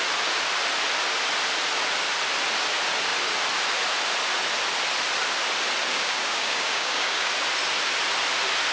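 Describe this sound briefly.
Steady rush of water.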